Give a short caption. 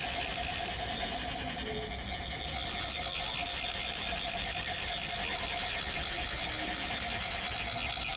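Tibetan chak-pur, the ridged metal sand funnels, being rasped with metal rods in a continuous fast, metallic grating. The vibration is what makes the coloured sand trickle out onto the mandala. The rasping swells and eases but never stops.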